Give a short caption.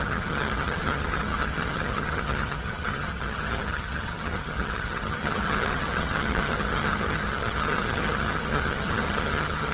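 Motorcycle ridden at a steady road speed, heard from a camera on the bike.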